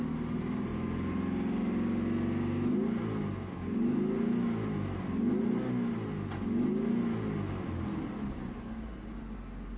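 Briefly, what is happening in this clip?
A 2003 Mitsubishi Triton's 2.4-litre four-cylinder petrol engine, heard from inside the cab. It idles.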